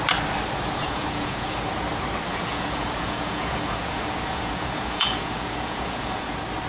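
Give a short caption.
Wooden kendama clacking as the ball knocks against the cups and spike during trick attempts.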